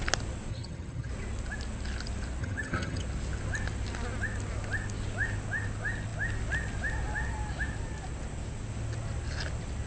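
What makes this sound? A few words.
animal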